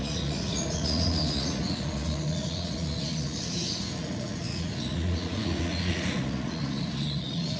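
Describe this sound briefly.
Soft, steady sizzling hiss of chicken masala cooking in oil in an aluminium pot, over a low, even hum.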